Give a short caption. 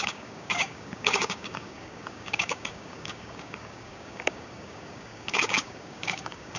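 Cat meowing over and over in short, irregular calls.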